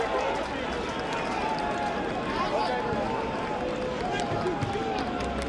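Voices shouting and calling across an open football ground, drawn out and overlapping, over a steady bed of crowd and outdoor noise.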